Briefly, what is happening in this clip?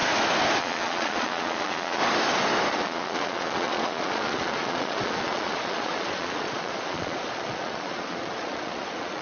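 Sea water rushing and churning, with wind noise.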